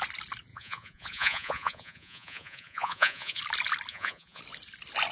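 Hands being washed in pond water: a run of small, irregular splashes and trickles as water is scooped and dribbles off the hands.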